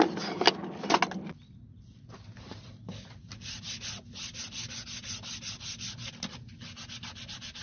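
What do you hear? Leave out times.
A wood chisel pushed by hand through a pine board, paring out a notch: scattered sharp clicks and snaps of the blade cutting the wood. After a short pause, hand sanding with a sanding sponge: rapid scratchy back-and-forth rubbing strokes.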